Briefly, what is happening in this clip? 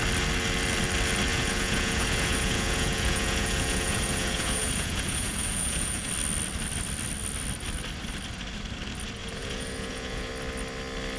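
1966 Lambretta SX 225 Mugello two-stroke scooter engine running at a steady cruise, with heavy wind rumble on the microphone.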